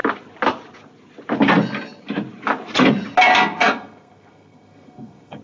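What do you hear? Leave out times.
Metal bedpans clanking and clattering as they are handled at a bedpan sterilizer: a string of separate knocks.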